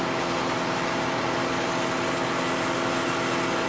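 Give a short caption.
Hydraulic power pack driving an H-beam pile extractor, running steadily with a whine of several held tones.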